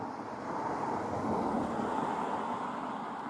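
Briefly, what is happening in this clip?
A vehicle going by.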